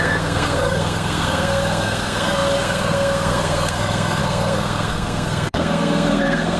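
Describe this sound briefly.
420cc Predator single-cylinder engine of a homemade mini articulating 4x4 truck running steadily as it drives over rough forest ground.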